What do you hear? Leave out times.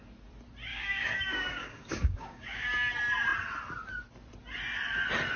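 A cat meowing loudly and insistently: four long, drawn-out meows one after another.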